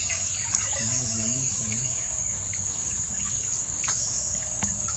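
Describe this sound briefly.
Steady high-pitched insect drone, like crickets, with scattered bird chirps and calls over it and a few small clicks.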